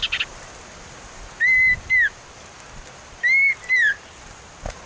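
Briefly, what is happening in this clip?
Common iora whistling.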